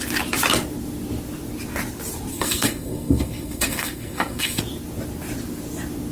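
Oracle cards being handled: several faint swishes and light taps of card stock as cards slide off the deck and are set down.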